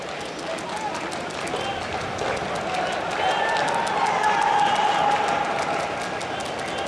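Stadium crowd noise at a field hockey match: a steady hubbub of many voices that swells around the middle and then eases.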